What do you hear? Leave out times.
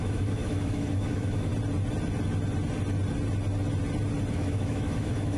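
Komatsu HD465-7R rigid dump truck's diesel engine running steadily as the truck drives, heard from inside the cab: a constant low drone with a steady hum.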